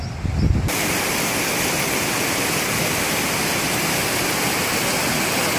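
A low rumble of wind on the microphone, then about half a second in, the steady rush of a cascading mountain stream running over rocks.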